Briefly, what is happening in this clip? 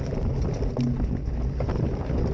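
Mountain bike riding down a dirt singletrack, heard from a camera on the bike: wind buffeting the microphone over a steady rumble of the tyres on the trail, with frequent rattles and knocks from the bike.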